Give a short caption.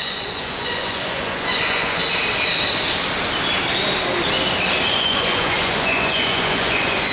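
Tropical birds calling.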